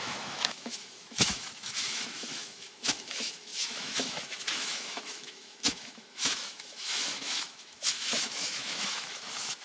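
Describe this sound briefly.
Irregular crunching and scraping in snow, broken by several sharp knocks at uneven intervals.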